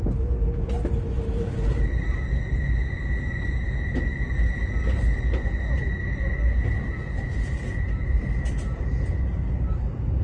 Recorded on a train while going through a windy mountain pass